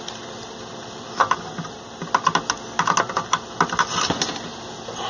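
Flush cutters snipping the excess leads of freshly soldered capacitors on a circuit board: a series of sharp, irregular clicks, about a dozen, starting about one and a half seconds in.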